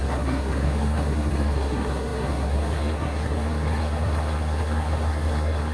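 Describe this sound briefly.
Truck engine idling steadily, a low even hum with a broad hiss above it.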